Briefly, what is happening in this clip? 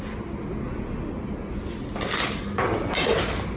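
Plastic parts of a baby piano play gym being handled.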